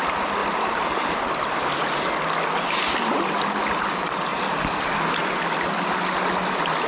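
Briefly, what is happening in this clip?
River current flowing steadily, heard close to the water, with a few faint clicks.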